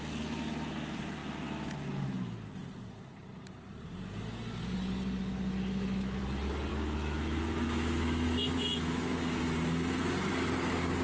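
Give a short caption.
2009 Kubota L4740 compact tractor's four-cylinder diesel engine running as the tractor drives.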